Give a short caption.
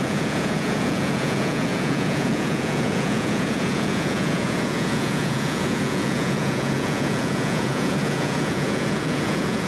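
Steady engine and air noise inside the cabin of a small aircraft in flight, unchanging in level.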